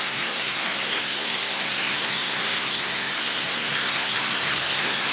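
Water of a small waterfall rushing and splashing over rocks right beside the microphone: a loud, steady rush with no breaks.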